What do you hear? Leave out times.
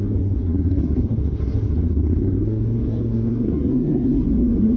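Turbocharged Polaris RZR side-by-side engine running at low trail speed, heard from inside the cab.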